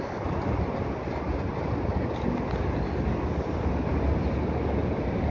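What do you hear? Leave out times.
Steady city street noise: a low rumble of traffic.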